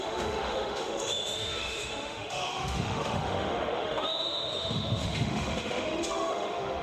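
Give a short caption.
Handball game in an echoing indoor sports hall: the ball bouncing on the wooden court amid repeated short impacts, with indistinct voices of players and spectators.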